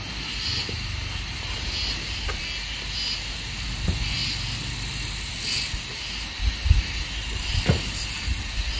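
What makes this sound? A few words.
insects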